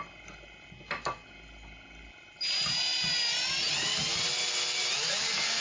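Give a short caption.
Cordless 12 V drill-driver working at an electric hand planer's aluminium base.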